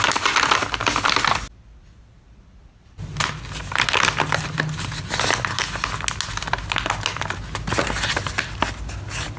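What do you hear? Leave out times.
Paper rustling and crinkling as a handmade paper blind bag is handled and opened and folded paper cards are pulled out and unfolded, with small tears and sharp taps and clicks.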